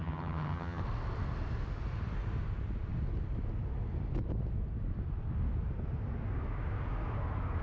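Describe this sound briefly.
Wind buffeting a bike-mounted action camera's microphone while cycling, a steady low rumble.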